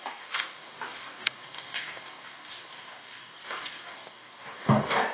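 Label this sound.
clicks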